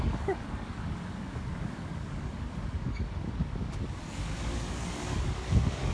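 Steady low rumble of street traffic, with wind on the microphone.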